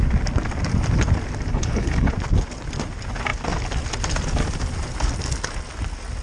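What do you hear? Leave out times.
Mountain bike rolling fast over a loose, rocky stone track: tyres rattling over stones with many sharp knocks and clicks from the bike, over wind buffeting the helmet camera's microphone.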